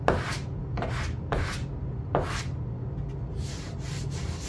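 Spot putty being scraped across a sanded Bondo surface with a spreader: about five short scraping strokes in the first two and a half seconds, then softer steady rubbing, as pinholes in the filler are filled.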